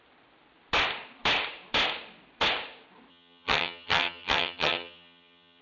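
Glock-style pistol fired eight times, each shot a sharp crack with a short echo in the room. Four shots come about half a second apart, then after a pause of about a second four quicker shots follow.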